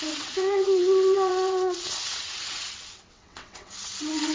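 A deck of cards being swirled and slid across a tile floor by hand, a rough swishing rub. Over it someone hums a long steady note twice, once in the first half and again near the end.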